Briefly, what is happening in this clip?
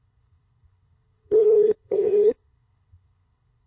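British telephone ringing tone heard down the line while an outgoing call waits to be answered.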